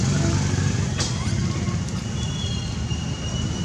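Steady low outdoor rumble, with a sharp click about a second in and faint thin high-pitched tones in the second half.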